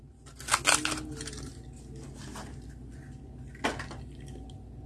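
A few soft clicks and rustles of a small diecast toy car and its packaging being handled, about half a second in and again near the end, over a faint steady low hum.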